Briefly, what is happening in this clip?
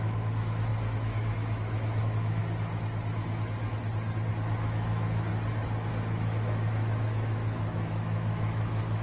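Narrowboat's diesel engine running steadily at cruising speed inside a brick canal tunnel.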